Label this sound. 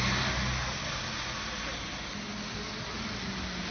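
bus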